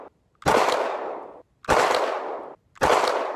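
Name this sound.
pistol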